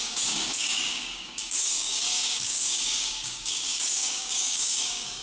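Tokyo Marui Hi-Capa 5.1 gas blowback airsoft pistol firing about six sharp shots at an uneven pace, each with a short echo off the hall.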